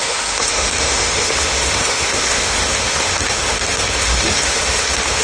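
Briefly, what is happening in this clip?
Njama njama (huckleberry leaves) frying in oil with tomatoes and onions in a metal pot.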